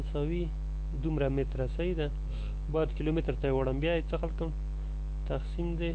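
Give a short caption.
A man speaking in short phrases over a steady electrical mains hum with many overtones that runs under everything.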